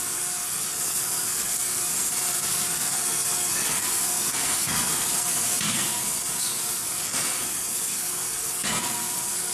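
Anyang CNC closed-die forging hammer striking a red-hot auto-part blank. A steady machinery hum runs throughout. From about three and a half seconds in, five or six sharp, ringing blows of varying force land about a second apart, the loudest about five and a half seconds in.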